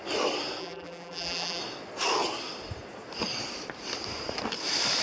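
Heavy, rhythmic breathing of a person working his way down a steep boulder slope, about one breath a second. A steady rush of river water grows louder near the end.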